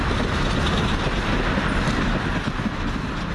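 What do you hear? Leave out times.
Empty coal hopper cars of a freight train rolling past, a steady rumble of wheels on rail with many small wheel clicks.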